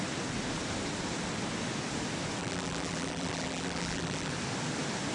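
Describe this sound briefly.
Water pouring through an open dam spillway and churning in the river below.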